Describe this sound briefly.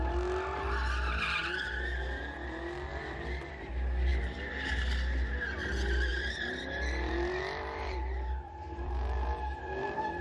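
Chevrolet Camaro SS doing burnouts and donuts: tires squealing in a steady high screech.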